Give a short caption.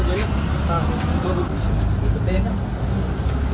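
A steady low rumble with faint talking from people standing around; nothing stands out above it.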